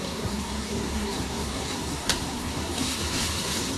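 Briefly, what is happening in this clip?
Ginger slices frying in a little oil in a frying pan: a faint sizzle over a steady low hum.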